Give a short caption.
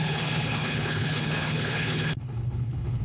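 Carbureted engine of a Chevrolet pickup idling steadily at about 1000 rpm.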